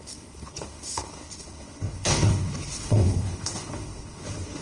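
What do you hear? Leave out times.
Cardboard headphone box being handled and its fold-out cover opened: soft handling noises with a few short clicks and thunks of the packaging.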